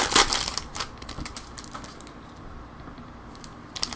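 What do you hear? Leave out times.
Topps Chrome baseball card pack wrappers crinkling and tearing, with stiff cards clicking and sliding against each other as stacks are flipped through by hand in irregular bursts.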